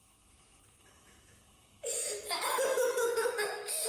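A young boy laughing hysterically. It starts suddenly about halfway in, after a short quiet pause, and is loud.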